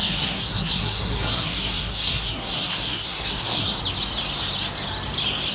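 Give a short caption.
A dense chorus of small birds chirping continuously.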